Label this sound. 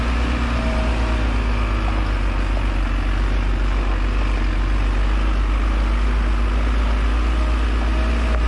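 truck engine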